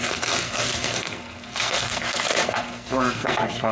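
Packaging crinkling and rustling in irregular bursts as a package is opened by hand, with a brief murmur from a man about three seconds in.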